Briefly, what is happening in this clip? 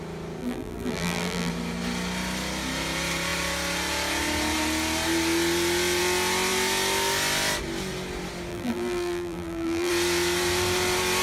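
Race car's engine heard from inside the cabin at speed on a lap. The note climbs in pitch under acceleration and drops back several times, at upshifts or where the throttle comes off for corners.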